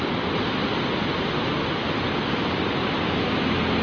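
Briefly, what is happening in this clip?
Steady roar of a large waterfall and its white-water river rushing through the gorge below.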